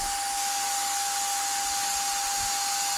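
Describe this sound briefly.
A single steady high tone from a loudspeaker sealed inside a plastic bag, with the hiss of a helium jet filling the bag around it.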